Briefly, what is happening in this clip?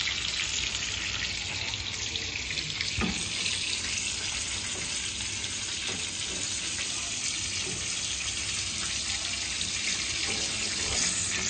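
Oil sizzling steadily in a frying pan as panko-crumbed and battered dolphin fish pieces fry. Now and then a faint click of metal tongs against the pan.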